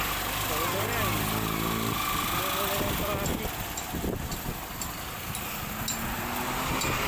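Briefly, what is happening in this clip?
Motorcycle engine running while riding slowly through congested traffic, other vehicles' engines around it. The engine pitch rises and falls with the throttle.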